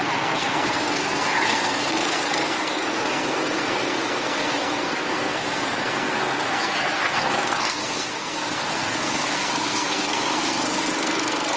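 Small go-kart engines running with a steady drone, easing off briefly about two-thirds of the way through.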